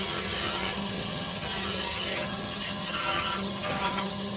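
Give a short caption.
The 7-inch circular saw blade of a multifunction woodworking machine rips a heavy wooden door-frame beam lengthwise. The motor runs steadily while the cutting noise comes and goes as the board is pushed through in stretches.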